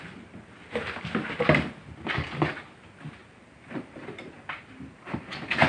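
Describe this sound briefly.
Kittens playing: irregular scuffles, taps and rustles.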